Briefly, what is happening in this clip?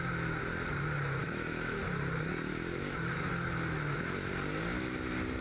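Race car's engine on the move.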